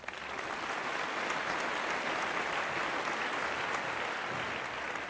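Crowd applause, many hands clapping, fading in over the first half second and then holding steady.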